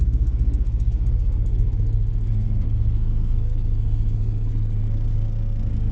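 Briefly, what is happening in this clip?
Heavy construction machinery working close by, heard inside a shop as a deep, steady rumble.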